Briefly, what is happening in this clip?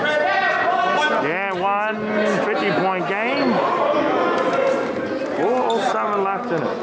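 Basketball being dribbled and bounced on a gym's hardwood floor during a game, amid players' and spectators' shouting voices.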